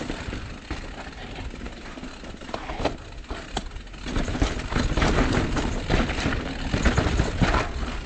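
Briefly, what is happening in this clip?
Mountain bike rolling fast down a dry dirt trail: tyres crunching over dirt and rock.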